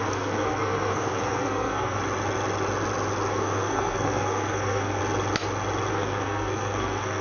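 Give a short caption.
Induction cooktop running under a pot of heating oil.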